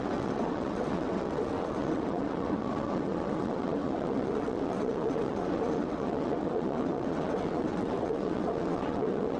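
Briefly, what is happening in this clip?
Cab noise of Class 87 electric locomotive 87033 running at speed: a steady rumble of wheels on rail with rushing air.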